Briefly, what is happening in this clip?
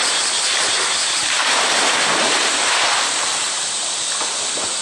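A polar bear plunging into its pool.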